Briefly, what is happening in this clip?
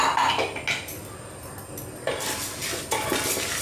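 A wooden spatula stirring dry, unoiled lentils in an aluminium pressure cooker, the grains rustling and scraping against the pot as they dry-roast.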